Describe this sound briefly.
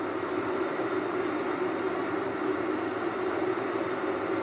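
Steady low background hum.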